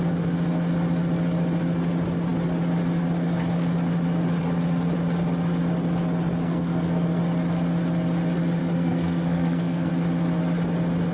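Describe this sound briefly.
Fishing boat's engine running steadily.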